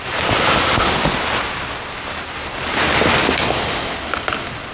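Screwdriver tightening the small choke valve screws in the air horn of a Rochester 4-jet carburetor: soft scraping and rubbing with a few light clicks, and a sharper knock about a second in.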